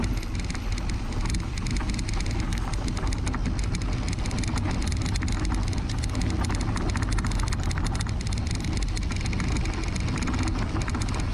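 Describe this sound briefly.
Mountain bike riding on a leaf-strewn dirt trail, heard from the rider's own camera: a steady rush of wind on the microphone and tyre noise.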